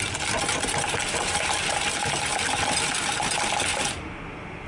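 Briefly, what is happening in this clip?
A stainless steel wire whisk beating eggs, grated cheese and black pepper in a glass bowl: rapid clinking and scraping of the wires against the glass, with two short pauses.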